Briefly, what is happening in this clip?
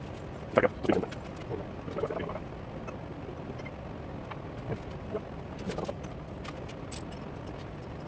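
Short metal clicks and clanks from hands working at a metal lathe's tool post and chuck.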